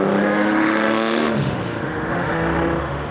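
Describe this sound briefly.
A procession of motorcycles, cruisers and sports bikes, riding past one after another, each engine swelling as it comes close and fading away.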